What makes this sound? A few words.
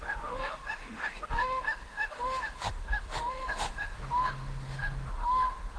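animal calls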